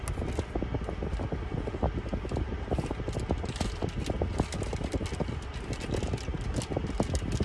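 Air from a car's air-conditioner vent blowing straight onto the microphone, a steady low rumble of wind noise. Many quick clicks and crackles sound over it as a dog is fed treats from a plastic bag.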